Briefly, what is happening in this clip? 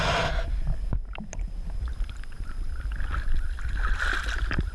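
Scuba diver breathing through a regulator underwater, heard through the camera housing.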